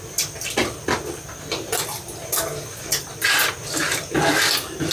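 Close-up eating sounds of rice and curry eaten by hand: wet chewing and lip-smacking, with short irregular clicks about one or two a second.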